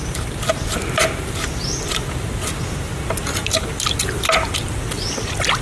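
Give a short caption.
Large kitchen knife chopping raw fish meat on a wooden cutting board: sharp knocks of the blade striking the board at irregular intervals, some in quick runs of several strokes, a few with a brief ring.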